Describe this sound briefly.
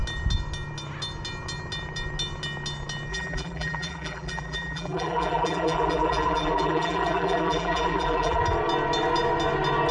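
Diesel locomotive air horn sounding as the train approaches, over the steady low hum of the locomotive.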